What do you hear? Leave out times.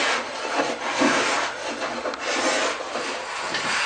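Sauer & Steiner infill hand plane taking repeated short strokes across a hardwood tabletop, the blade shaving wood in a run of quick scraping swishes. This is the sound of smoothing tear-out around a hard knot where the grain reverses.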